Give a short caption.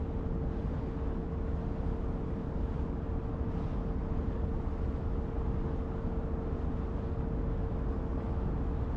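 A ferry's engine running: a steady low drone with a constant hum over it.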